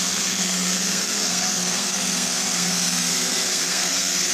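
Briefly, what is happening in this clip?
Lifted mud-bog pickup truck's engine held at high revs as the truck churns through a deep mud pit, a steady drone under a constant hiss.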